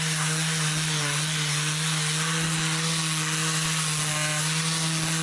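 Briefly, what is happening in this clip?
DeWalt cordless random orbit sander with 40-grit paper running steadily at full speed, its pad grinding against a concrete-block wall to sand excess mortar off the block faces.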